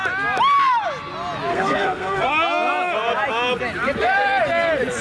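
Several voices of players and sideline teammates shouting and calling out over one another, with no clear words.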